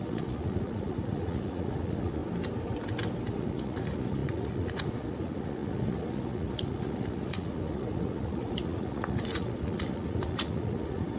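Qiyi 3x3 mini keychain puzzle cube's plastic layers clicking faintly as they are turned, in irregular sharp clicks over a low steady hum.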